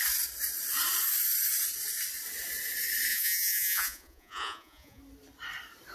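Small clockwork wind-up toy bugs whirring as their springs unwind, a steady buzzing whirr that stops abruptly about four seconds in as the toys run down.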